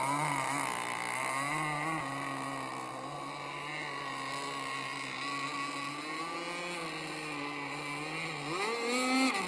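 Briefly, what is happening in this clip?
Aeromarine Conquest Cat RC catamaran's CC Racing 260 two-stroke gas engine with a steel tuned pipe, running at speed across the water.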